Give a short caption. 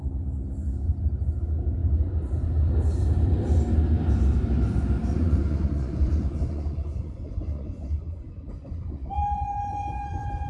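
WAG-7 electric locomotive and its parcel-van rake passing at speed.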